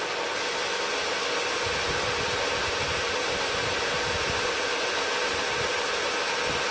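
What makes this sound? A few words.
milling machine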